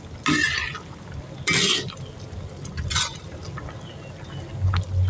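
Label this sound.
spoon and pot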